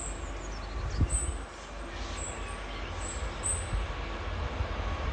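Diesel freight locomotive approaching, its engine a steady low rumble. Birds chirp faintly over it.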